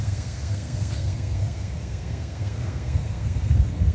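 Steady low rumble of outdoor street background noise, with no distinct event standing out.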